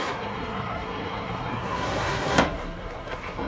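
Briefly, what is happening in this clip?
Semi truck engine running close by, under a steady rushing noise that swells briefly a few times.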